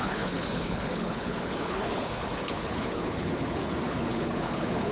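Steady hum of street traffic, with one faint click partway through.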